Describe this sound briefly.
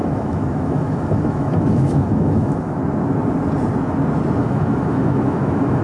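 Steady low rumble of a car driving in traffic, heard from inside the cabin.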